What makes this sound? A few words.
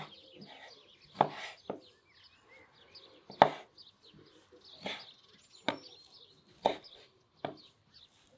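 knife chopping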